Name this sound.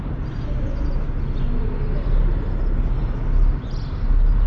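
street ambience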